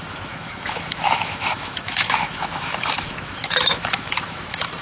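Green bell pepper being seeded and cored by hand and knife on a wooden chopping board: scattered crisp snaps and crunches of the pepper's flesh with light knife scrapes and taps, the sharpest crackle a little under four seconds in.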